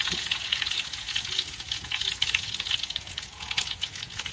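Mustard seeds crackling and popping in hot groundnut oil, the tempering stage of a curry: a dense patter of sharp pops over a sizzle that thins out and grows quieter toward the end.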